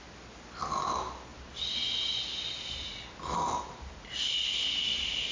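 A woman imitating snoring, twice: each time a short throaty breath in followed by a long hissing, whistling breath out.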